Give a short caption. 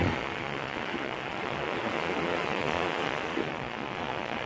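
Steady wind and river-water noise at a concrete riverbank.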